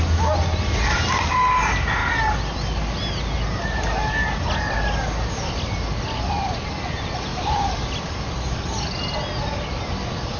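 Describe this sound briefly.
Several birds calling and chirping, short whistles, glides and trills at different pitches, over a low rumble.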